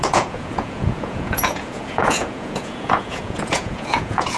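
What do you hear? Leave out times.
Wooden knocks and clatter as a wooden deck-chair frame is handled and turned over on a concrete floor.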